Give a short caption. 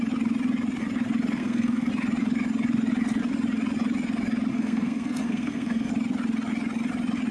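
A steady low machine hum that holds unchanged throughout, with a few faint clicks.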